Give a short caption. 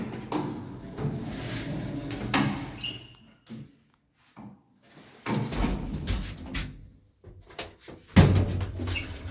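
Elszyk passenger lift.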